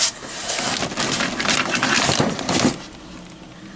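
Power cords and plastic AC adapters rustling and knocking together in a cardboard box as a hand rummages through them, for about three seconds, then quieter.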